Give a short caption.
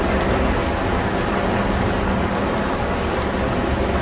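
Diesel engines of the passenger motor ship Koli III running as it pulls away from the quay close by.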